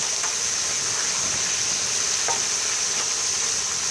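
Dumplings deep-frying in a large wok of hot oil: a steady sizzling hiss. A metal ladle stirring them gives a few brief clinks.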